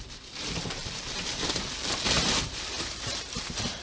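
Clear plastic packaging bag crinkling and rustling as a wrapped fairing piece is handled, a continuous rustle that is loudest a little past the middle.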